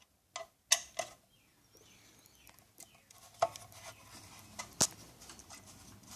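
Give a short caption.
Screwdriver taking the screws out of a metal amplifier case: scattered metallic clicks and scrapes.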